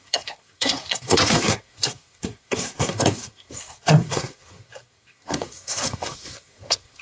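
A run of irregular knocks, taps and clicks from movement and handling inside an aluminum jon boat.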